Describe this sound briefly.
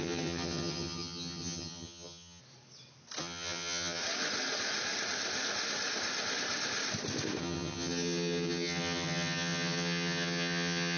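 Old Briggs & Stratton four-stroke riding-mower engine, converted to run on propane.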